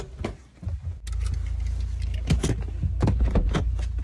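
Steady low rumble inside a car, starting suddenly about a second in, with several sharp clicks and knocks close to the microphone over it.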